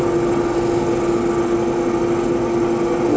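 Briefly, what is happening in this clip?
Sandpaper rubbing against a sapele bowl spinning on a wood lathe, a fast, even scratching.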